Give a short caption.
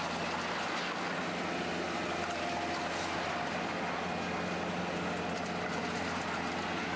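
Heavy demolition machinery's diesel engine running steadily, an unbroken hum.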